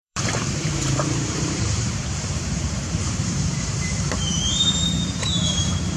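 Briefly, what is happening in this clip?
Water sloshing and splashing as macaques swim and tussle in a muddy pool, over a steady low rumble.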